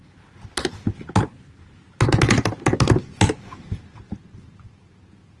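Typing on a computer keyboard: a few separate keystrokes, then a quick run of keys a little after two seconds in, then scattered lighter taps.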